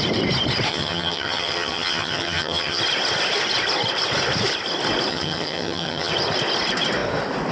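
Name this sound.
wind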